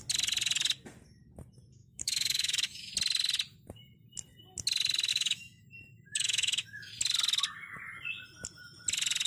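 Female prenjak (a small warbler) giving its rattling 'ngetir' trill again and again: about seven short, high bursts, each under a second, with fainter, lower chirps in the last couple of seconds.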